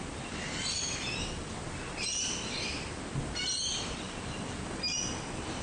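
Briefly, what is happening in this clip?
Birds chirping.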